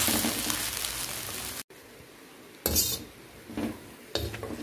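Stir-fried vegetables and rice noodles sizzling in a wok as a spatula tosses them; the sizzle cuts off suddenly about two seconds in, followed by three brief scrapes and clinks of the spatula against the wok.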